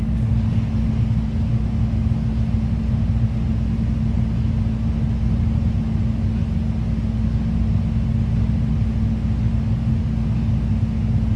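Steady low mechanical hum with one constant low tone, the background drone of the building's machinery.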